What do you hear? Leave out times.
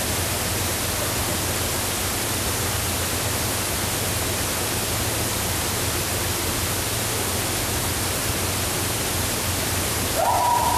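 Steady hiss of an outdoor night-time field recording.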